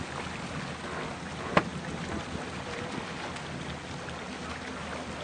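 Motorboat idling on the water, a steady hum mixed with wind and water noise, with one sharp knock about two seconds in.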